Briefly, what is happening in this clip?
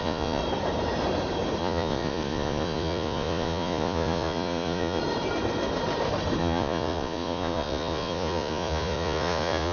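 Loaded freight train's covered hopper cars rolling past close by: a steady rumble and rattle of steel wheels on the rails, with clicking over rail joints and thin steady ringing tones above it.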